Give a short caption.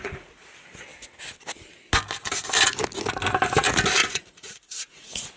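Irregular small knocks, scrapes and rubbing of rock and gear being handled.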